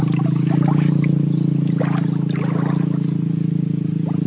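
Steady low drone of a running motor, unchanging throughout, with a few light splashes and trickles of shallow water over it.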